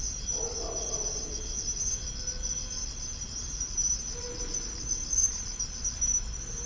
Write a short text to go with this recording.
Insects, Binaural recordings, Sony PCM D100+ Soundman OKM II